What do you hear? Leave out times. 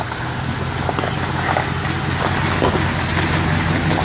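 Dodge Ram 1500 pickup's engine running steadily at low speed as the truck crawls over a rocky dirt trail, growing louder as it approaches and passes close by. Scattered clicks and crunches of stones under the tyres.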